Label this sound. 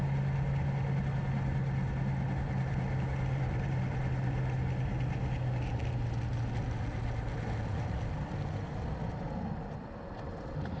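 motorcycle engine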